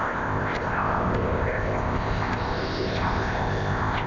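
Street traffic noise with a car's engine running as it turns across close by, a low steady hum, over indistinct chatter of passers-by.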